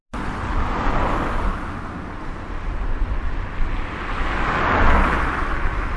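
Crane tow truck running outdoors while its loading crane lifts a car: a steady, noisy engine-and-street hum with a low rumble. It swells about a second in and again around five seconds in, after a brief dropout at the start.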